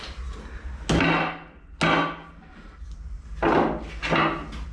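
About four hammer blows on a wooden block held against a tight-fitting steel frame stretcher between the frames of a 7.25-inch gauge locomotive, knocking it loose so it can be shifted. The first two, a second apart, are the loudest and leave a short metallic ring in the frames.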